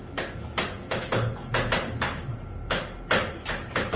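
Chalk writing on a chalkboard: a quick, irregular run of sharp taps and short scratches, about three a second, as each letter and number is stroked on.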